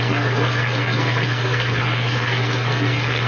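Jackfruit in coconut milk simmering and bubbling steadily in a metal pan as the sauce cooks down, stirred with a wooden spatula, over a steady low hum.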